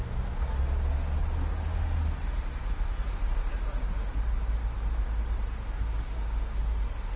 all the mornings of the ... - jan 22 2013 tue
Maribor, Slovenia